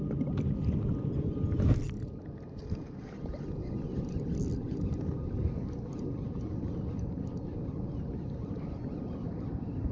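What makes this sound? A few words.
wind and water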